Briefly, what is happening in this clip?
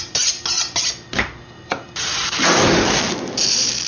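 A knife drawn along a honing steel in about six quick strokes.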